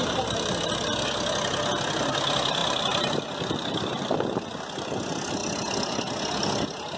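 New Holland 3030 tractor's three-cylinder diesel engine running under load as it tows a tanker through deep floodwater, with the water splashing and rushing around the wheels.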